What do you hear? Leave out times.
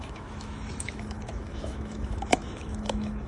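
Bull terrier biting and chewing a whole raw chicken.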